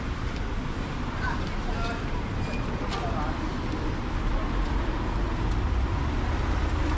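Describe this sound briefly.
City street ambience heard from the sidewalk: a steady wash of traffic on the road alongside, with indistinct voices of passersby.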